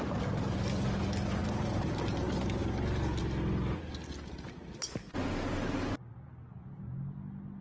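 Golf cart running as it drives along a gravel cart path: a steady motor hum with crackle from the tyres. About four seconds in the hum drops away, and a sharp knock follows about a second later. Near the end a different, quieter sound takes over.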